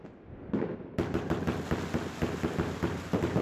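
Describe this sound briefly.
Wolff Jackhammer firework going off in a rapid, unbroken run of cracks and pops, like crackling stars.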